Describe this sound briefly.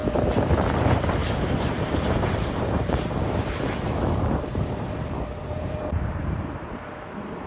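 Jet airliner engines during landing.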